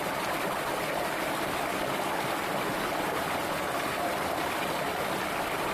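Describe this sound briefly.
Small rocky stream running steadily over stones, a continuous burbling trickle, with a few faint low thumps here and there.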